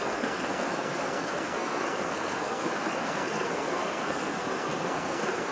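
Steady rushing of flowing water, like a stream, with a few faint ticks.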